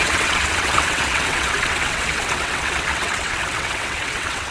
La Hulpe, Belgique - Argentine river
The two rivers Argentine and Mazerine confluence.